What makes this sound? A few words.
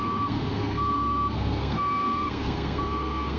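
road roller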